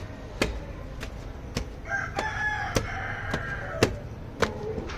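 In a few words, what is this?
rooster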